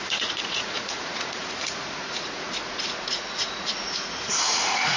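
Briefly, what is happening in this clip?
Polished stainless steel vape mod tubes and parts being handled.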